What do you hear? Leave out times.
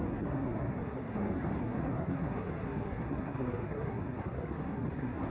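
Wind buffeting the microphone of a camera mounted on a moving car's bonnet, over a steady rumble of tyres on the road.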